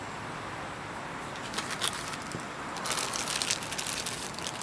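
Plastic bag around a coiled USB cable crinkling and crackling as it is handled, in irregular clicks that begin about one and a half seconds in and grow busier towards the middle.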